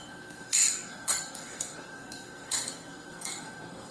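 Knife and fork clinking against a plate while cutting food: a handful of separate sharp clinks, the loudest about a second in.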